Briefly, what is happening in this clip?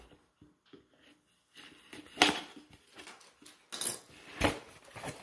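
Cardboard subscription box being opened with a small folding knife: the tape slit, the knife set down on a stone countertop, and the box handled and turned over, with several sharp knocks and cardboard rustling.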